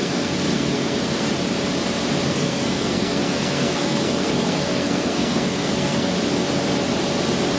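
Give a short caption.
Ship's machinery running steadily.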